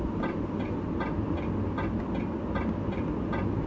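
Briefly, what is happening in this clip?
RC truck sound unit playing a simulated diesel idle.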